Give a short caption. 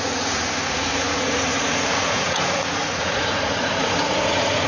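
Volvo hydraulic excavator and articulated dump truck running steadily at a dig site.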